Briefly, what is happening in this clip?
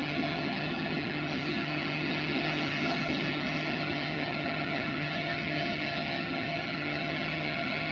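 LDH1250 diesel-hydraulic shunting locomotive's diesel engine running steadily as the locomotive moves.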